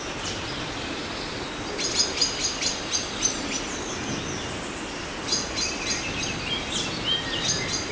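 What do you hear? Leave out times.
Songbirds singing outdoors: scattered short chirps and whistled phrases over a faint steady hiss.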